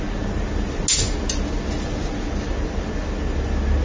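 A pause in hammering on steel: a low steady hum with two light metallic clinks about a second in, then a small ball-peen hammer's sharp blows on a bayonet blade resting on a steel block start again near the end.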